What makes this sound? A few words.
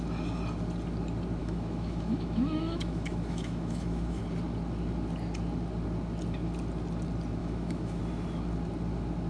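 slurping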